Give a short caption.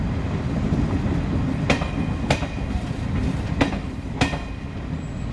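Express passenger train coaches passing close by at speed: a steady rumble with sharp clacks as the wheels cross rail joints.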